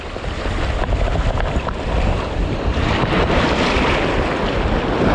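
Small sea waves washing over shoreline rocks, with light wind buffeting the microphone.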